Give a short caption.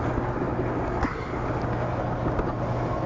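Steady mechanical hum and hiss of background equipment, with a couple of short plastic clicks as the caps are pulled off the aquarium chiller's water ports.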